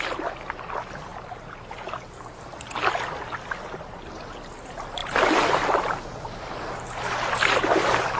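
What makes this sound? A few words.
water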